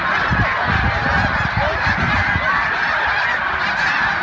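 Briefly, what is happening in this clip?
A huge flock of snow geese calling in flight overhead: a dense, unbroken mass of overlapping honks that goes on without a pause.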